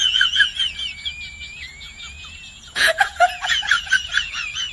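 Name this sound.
laughter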